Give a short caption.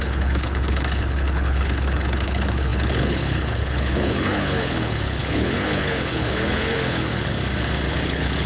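New Holland tracked combine harvester's diesel engine running steadily with a strong low hum.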